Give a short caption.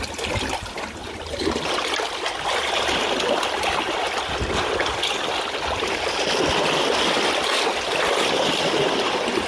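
Water running in a stream, a continuous gurgle with small splashes.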